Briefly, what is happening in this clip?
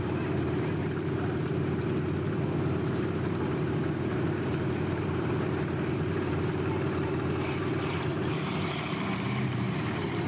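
Stock car engines running at low speed, a steady drone.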